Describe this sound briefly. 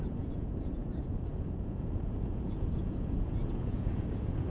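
Steady rumble of wind buffeting the microphone of a selfie-stick action camera during a tandem paraglider flight.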